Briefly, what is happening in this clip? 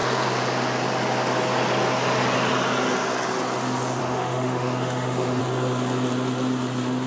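PowerSmart 80V 26-inch dual-blade cordless electric lawn mower running while its blades cut thick St. Augustine grass: a steady electric hum with a whirring hiss.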